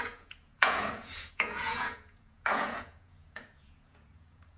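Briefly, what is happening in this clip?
Metal ladle scraping around a metal kadai while stirring thick sambar.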